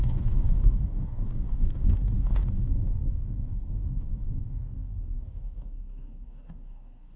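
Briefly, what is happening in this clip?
Car engine and tyre road noise heard from inside the cabin, a steady low rumble while driving.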